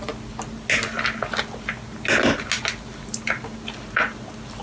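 Metal fork picking through a spinach salad in a glass bowl: a few short clicks and rustles scattered through the quiet, the loudest pair about two and a half seconds in.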